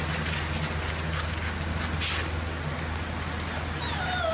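Bernese mountain dog puppies padding and scrabbling on a plastic tarp, with scattered claw clicks and scuffs over a steady low hum. Near the end a puppy starts a thin whine that falls slightly in pitch.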